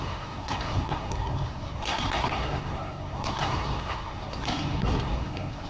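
Badminton rally: rackets striking the shuttlecock, several sharp cracks roughly a second apart, over a low steady hum.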